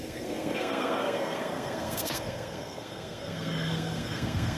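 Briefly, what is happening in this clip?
Crop-duster airplane flying low overhead.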